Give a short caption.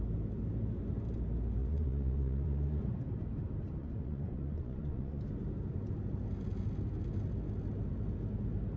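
A car driving on a road, with a steady low rumble of engine and tyre noise.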